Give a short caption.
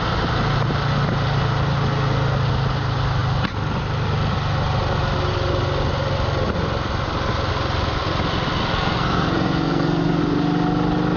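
A 1951 Vincent Comet's 500 cc single-cylinder four-stroke engine running under way on the open road.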